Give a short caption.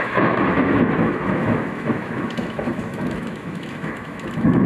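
Thunder from a close lightning storm: several long low rolls, one after another, over steady heavy rain.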